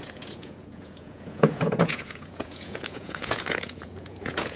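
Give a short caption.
Plastic vacuum-seal bag crinkling and crackling as it is cut open with kitchen scissors and peeled off a cured beef tenderloin.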